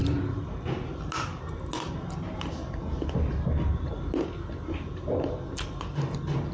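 Frozen Dairy Milk chocolate being bitten and chewed close to the microphone: scattered sharp crunches and snaps, the loudest about two-thirds of the way in, with a muffled low thump just after the start.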